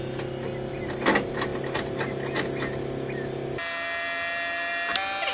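Electric fuel pump on a Ford 6.9L IDI diesel buzzing steadily with the key on, pushing fuel through the lines to a newly fitted injection pump. About three and a half seconds in, the low hum gives way for about two seconds to a higher steady whine that steps up in pitch, then the low hum returns. A few faint ticks come early on.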